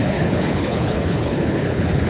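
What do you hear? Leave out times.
Diesel locomotive passing at close range, its engine running with a loud, steady rumble and the wheels rolling on the rails.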